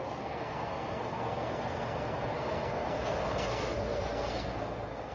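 Train of coaches running past on the rails with wheel clatter, shoved up the gradient by a diesel locomotive working hard at the rear. A low engine rumble swells about two and a half seconds in, then the whole sound fades away.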